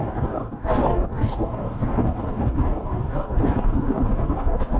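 Osaka Metro 400 series train running through a tunnel, heard from inside the car: a steady rumble of wheels on rail with scattered clicks and a louder clatter about a second in.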